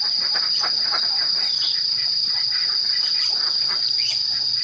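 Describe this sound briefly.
Domestic ducks calling in their pen, with a steady high-pitched insect drone underneath.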